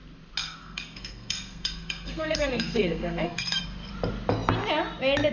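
Metal spoon clinking and scraping against ceramic dishes in a string of sharp taps, as custard apple pulp is spooned out of one dish into a bowl of cream and ice cream.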